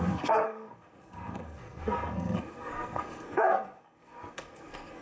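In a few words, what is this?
puppy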